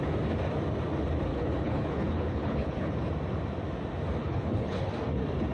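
New York City subway train running through a tunnel, heard from inside the car: a steady low rumble of wheels on rail, with a few faint clicks.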